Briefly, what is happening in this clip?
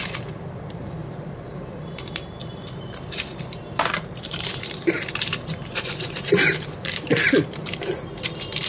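Plastic wrapper of a Cadbury Gems packet crinkling as it is snipped open with scissors, and small sugar-coated chocolate buttons clicking against each other as they are tipped into a palm.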